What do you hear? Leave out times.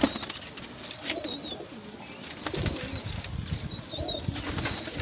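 Domestic pigeons cooing softly in a coop, with a few bursts of wing flapping.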